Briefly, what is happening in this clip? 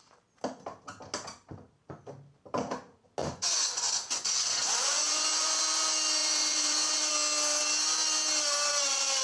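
DeWalt angle grinder cutting through rusted steel trailer U-bolts, throwing sparks. It runs in several spells with a steady whine that wavers in pitch as the disc bites. Between spells it winds down with a falling whine.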